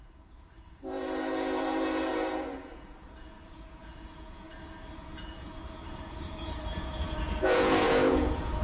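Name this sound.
train horn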